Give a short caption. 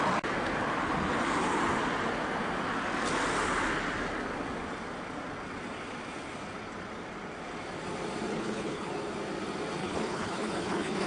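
Emergency vehicles passing on blue lights: police vans and a fire engine, their engine and tyre noise mixed with road traffic and swelling and fading as each goes by, with a siren sweeping faintly at times.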